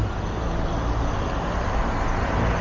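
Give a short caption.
Street traffic.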